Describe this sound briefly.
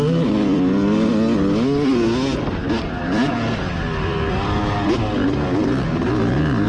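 Yamaha YZ250 two-stroke dirt bike engine at race pace, heard from on the bike, revving up and dropping back over and over as the rider accelerates out of corners and rolls off the throttle.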